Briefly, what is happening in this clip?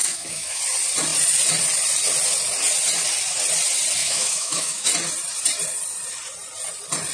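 Tomatoes and green chillies sizzling in hot oil in an aluminium pressure cooker pot while being stirred.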